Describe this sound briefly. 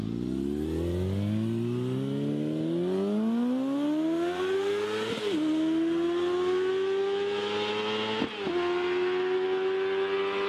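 A 2003 Yamaha R6's inline-four engine, first running steadily with throttle blips.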